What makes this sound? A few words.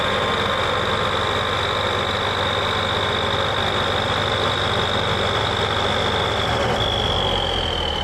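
tractor engine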